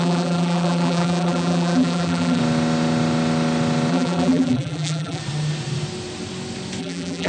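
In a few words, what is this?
motor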